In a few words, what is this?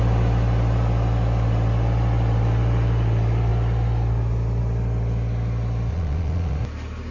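loader engine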